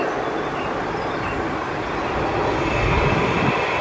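Jet engines of an Airbus A380 on landing approach passing overhead: a steady low rumble that swells about three seconds in, where a faint high whine joins it.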